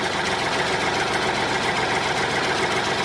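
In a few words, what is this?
engine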